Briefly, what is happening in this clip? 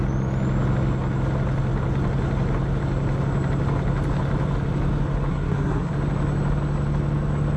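Tractor-trailer's diesel engine droning steadily at highway speed with road noise, heard inside the cab.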